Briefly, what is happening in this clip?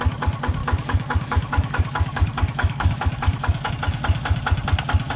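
Single-cylinder diesel engine of a two-wheel walking tractor idling, with a steady, rapid, even beat.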